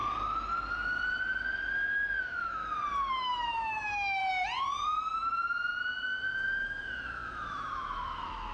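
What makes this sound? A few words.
siren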